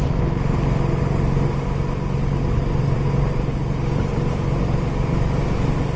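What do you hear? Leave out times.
Royal Enfield Classic 350's single-cylinder engine running steadily under way at an even speed, with no revving.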